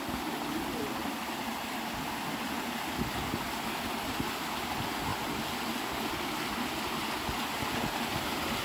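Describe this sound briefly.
Small waterfall pouring over sandstone ledges into a rock pool, a steady rush and splash of water.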